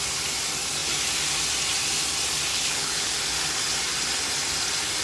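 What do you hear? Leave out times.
Thin slices of pork sizzling in hot oil in a frying pan as they are laid in one by one.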